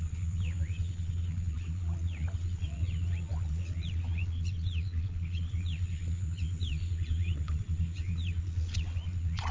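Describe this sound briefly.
Birds chirping and clucking over a steady low rumble.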